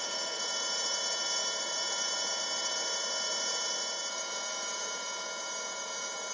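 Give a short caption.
Jasic TIG 200P welding arc on stainless steel in pulsed DC at 200 Hz (80 A peak, 30 A background), giving a steady loud buzz at the pulse rate.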